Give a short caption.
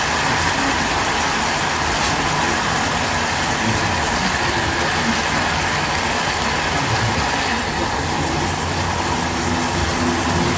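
Tofu braising in spicy chili-garlic sauce in a frying pan, with a steady sizzle of the bubbling sauce.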